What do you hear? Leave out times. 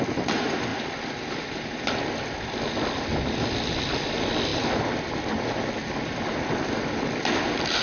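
Engine and road noise of a moving vehicle, with wind rushing over the microphone and a few sharp knocks along the way.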